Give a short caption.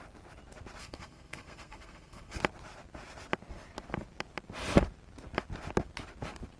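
Handling noise as the camera is moved about: scattered short knocks, taps and rustles at irregular intervals.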